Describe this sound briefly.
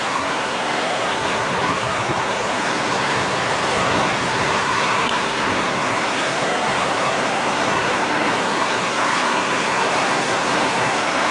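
Ocean surf: waves breaking and washing in a steady rush.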